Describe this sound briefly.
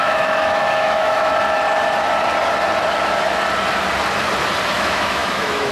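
Three-rail O-gauge model trains running on the layout track: a steady running sound with a constant whine over it.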